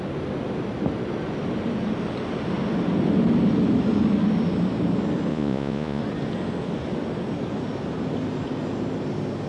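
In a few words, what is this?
drone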